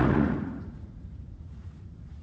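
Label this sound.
ball impact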